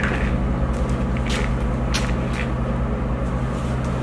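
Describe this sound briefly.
Plywood sheets of a lifting platform being shifted and squared up by hand on a concrete floor: a few light, irregular knocks and scrapes of wood, over a steady low hum.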